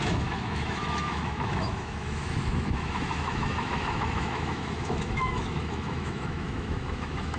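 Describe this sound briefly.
Heavy earthmoving machinery, a bulldozer and dump trucks, working with their diesel engines running loud and steady.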